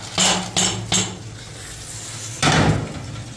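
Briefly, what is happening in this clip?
Irregular clatter of kitchenware being handled.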